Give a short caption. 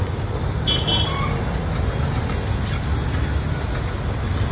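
Pav bhaji vegetables being mashed with hand mashers on a large flat steel griddle, with a few faint knocks of the masher against the griddle over a steady low rumble.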